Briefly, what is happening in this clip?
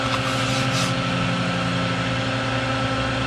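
Steady machine hum with a slight throb, as from an electric motor running.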